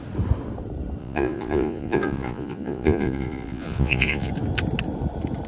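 Scattered clinks and knocks as a small metal frying pan is handled and set down on a camp stove's wire grate, with a short ringing clink a little past the middle, and a plastic oil jug being picked up.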